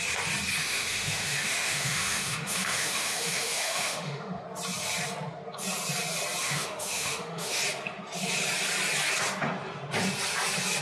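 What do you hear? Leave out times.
Aerosol hairspray can spraying onto a customer's hair.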